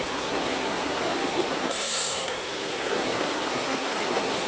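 Steady rush of river water running over a riffle, with a short high buzz about one and a half seconds in from a fly reel's click drag as fly line is pulled off it.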